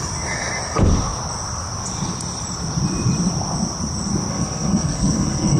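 Steady chorus of insects, a continuous high-pitched drone on one tone, broken by one sharp thump about half a second in. A low rumble builds near the end.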